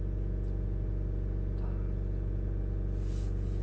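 Chevrolet Cruze 1.7 four-cylinder diesel engine held steady at about 3,000 rpm, heard from inside the cabin. It is burning off the cleaning chemical after a chemical DPF clean, with the exhaust back-pressure now back in the normal range.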